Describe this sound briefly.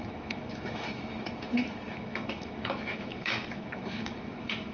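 Close-up eating sounds of balut (duck embryo egg).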